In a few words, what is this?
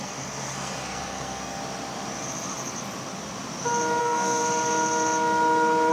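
train horn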